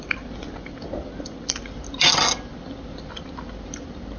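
Brittle shell of a sweet tamarind pod cracking and crumbling as it is peeled by hand: scattered small crackles, and one louder crunchy crack a little over two seconds in.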